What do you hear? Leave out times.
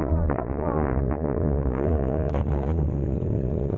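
Sport motorcycle engine heard from the rider's seat while riding, its note climbing steadily as it accelerates.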